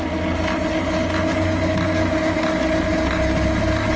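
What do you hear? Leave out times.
Epson L3150 inkjet printer's motor running steadily during a Power Cleaning cycle, pumping ink through the clogged print head nozzles.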